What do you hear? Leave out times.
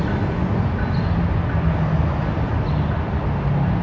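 Amtrak Pacific Surfliner train pulling away. Its diesel locomotive's engine under power gives a steady low drone, with faint light ticks above it.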